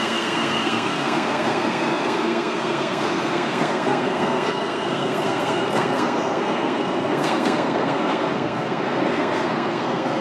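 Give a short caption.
R46 subway train pulling out of an underground station and running off down the tunnel: a loud, steady rumble of wheels on rail.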